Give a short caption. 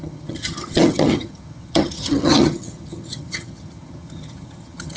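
Plastic parts of a computer mouse's shell being worked loose by hand.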